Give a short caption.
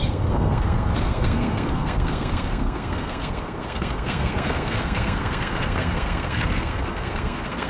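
Bicycle riding noise on a dirt and gravel riverside path.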